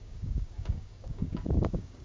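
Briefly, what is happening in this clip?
Wind buffeting the microphone in irregular low gusts, with a few short knocks from handling the camera.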